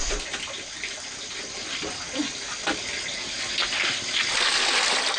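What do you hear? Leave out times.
Water being scooped and poured with a plastic dipper, splashing into plastic basins, with scattered sharp knocks of the containers.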